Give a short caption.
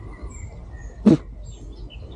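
Small songbirds chirping and twittering in the forest, short high calls scattered throughout.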